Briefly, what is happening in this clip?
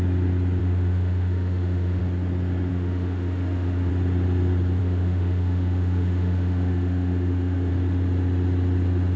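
Bombardier DHC-8 Q400 turboprop's six-bladed propellers droning in the cabin during the climb after takeoff: a loud, steady deep hum with a few fainter higher tones above it, swelling slightly now and then.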